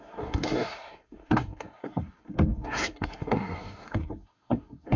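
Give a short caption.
Fishing rods and gear being handled against the hollow plastic hull of a fishing kayak: a run of knocks, clicks and rustles.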